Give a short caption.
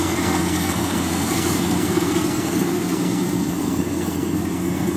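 Kubota DC-70 combine harvester's diesel engine and machinery running with a steady hum as it harvests rice.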